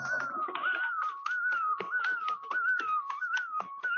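A continuous whistle-like tone that wavers up and down in pitch, with many sharp clicks scattered through it.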